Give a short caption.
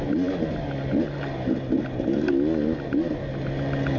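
Off-road motorcycle engine revving up and down continuously under throttle as the bike is ridden, with scattered short clicks and knocks.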